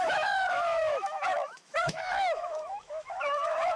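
Deer hounds baying loudly on a running deer in long, falling bawls, several voices overlapping. One sharp crack comes about two seconds in.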